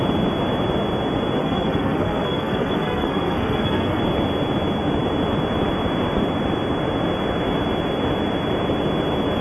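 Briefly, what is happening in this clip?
Steady rushing noise that does not change, heaviest in the low-middle range and cut off sharply above a fairly low pitch, with a thin, high steady tone over it. No engine note or voices stand out.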